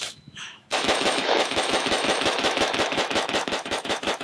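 AR-15 carbine firing a rapid string of semi-automatic shots with 55-grain brass-case full-metal-jacket ammunition, several shots a second, starting about a second in.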